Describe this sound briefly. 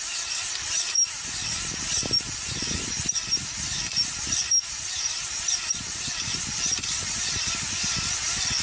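Cordless drill spinning a flexible-shaft stone cylinder hone inside a bore of a Suzuki F10A engine block, the honing stones rasping against the cylinder wall as the hone is stroked in and out.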